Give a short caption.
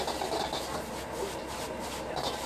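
Metal ladle repeatedly scraping and clanking against a wok as noodles are stir-fried, over a steady sizzle and the hiss of the gas burner.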